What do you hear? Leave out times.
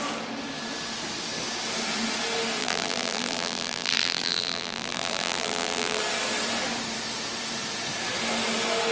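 Scorpion 5100 wide-format inkjet printer with Konica 1024 print heads running as it prints.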